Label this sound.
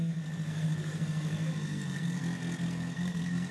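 car engine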